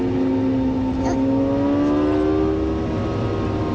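VW Golf GTI TCR's turbocharged four-cylinder engine pulling under acceleration, heard from inside the car, its pitch rising slowly as the speed climbs, with a brief hitch about a second in.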